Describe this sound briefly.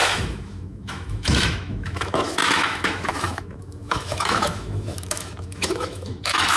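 Ice cubes clattering as they are scooped by hand from a plastic box and dropped into a plastic cold cup. There are three bursts of clatter.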